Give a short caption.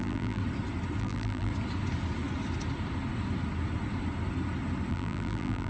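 Steady low rumble of a car idling, heard from inside the cabin.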